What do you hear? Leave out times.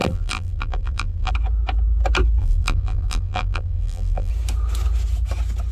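A Phillips screwdriver turning out a screw under a minivan's dashboard trim.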